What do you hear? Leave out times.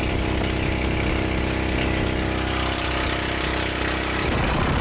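Motorized bangka (outrigger boat) engine running steadily under way.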